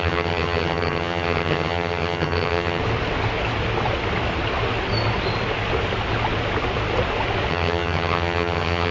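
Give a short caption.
Steady rushing noise like flowing stream water.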